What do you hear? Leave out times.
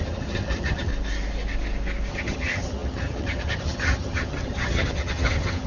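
Watercolor paintbrush stroking and dabbing on watercolor paper: a run of soft, irregular scratchy brush strokes over a steady low hum.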